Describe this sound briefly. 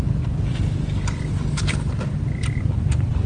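A person eating close to the microphone: chewing and lip-smacking with many short sharp mouth clicks and crunches, over a low steady rumble.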